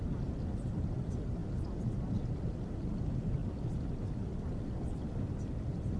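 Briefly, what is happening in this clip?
Calm, steady noise used as the masking track of a subliminal recording: a deep, even rumble carrying most of its weight in the bass, with faint scattered ticks high above it.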